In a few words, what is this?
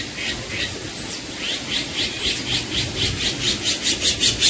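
bird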